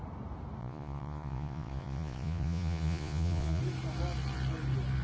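A steady low engine hum, growing louder about two seconds in, with faint indistinct voices over it.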